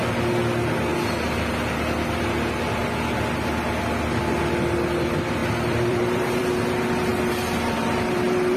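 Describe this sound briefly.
Steady, loud drone of heavy construction machinery running in a tunnel, with a steady hum through it. It matches a concrete transit mixer truck and shotcrete equipment at work.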